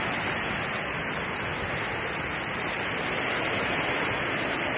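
Wind and heavy rain in a storm: a steady rushing noise.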